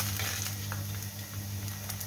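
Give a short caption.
Slices of Chinese New Year cake frying in oil in a wok, with a steady sizzle.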